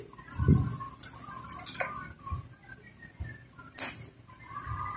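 Steel nail clipper at a toenail: a few light clicks, then one sharp snip about four seconds in as the nail is cut.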